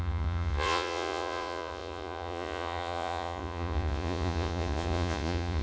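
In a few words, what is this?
freight train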